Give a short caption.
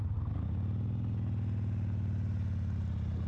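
Kawasaki Ninja 400's parallel-twin engine running under way.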